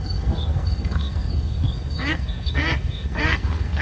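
A duck quacking, a run of four short nasal calls about half a second apart starting halfway through, over a steady low rumble, with faint high chirps earlier on.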